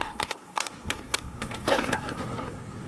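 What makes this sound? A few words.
knocking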